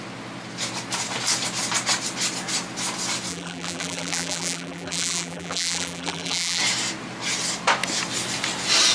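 Wooden stir stick scraping and rubbing around the inside of a plastic cup as epoxy is mixed by hand. The quick, irregular strokes start about half a second in.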